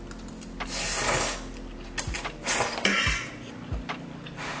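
A fork clinking and scraping against a plate, with a few soft, short noisy sounds of someone eating between the clinks.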